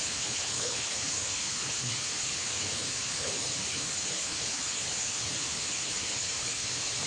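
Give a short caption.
Steady high-pitched drone of insects in tropical streamside vegetation.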